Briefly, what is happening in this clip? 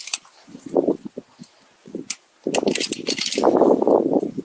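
Climbing gear clinking at a climber's harness as he moves up the rock.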